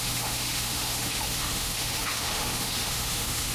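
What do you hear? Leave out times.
Heavy thunderstorm rain pouring down steadily, an even hiss of downpour with a low steady hum beneath it.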